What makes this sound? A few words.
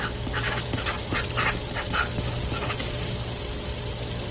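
marker pen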